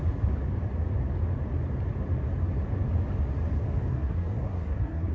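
Ocean surf breaking on the shore: a steady low rumble, with no single wave crash standing out.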